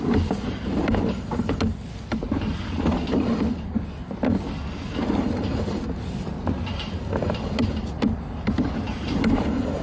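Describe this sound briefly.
Sewer inspection camera's push cable being pulled back out of the line.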